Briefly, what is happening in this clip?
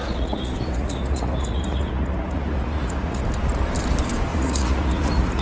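Steady low rumble of wind on the microphone, with scattered light clicks and ticks as a fishing rod, baitcasting reel and lure are handled.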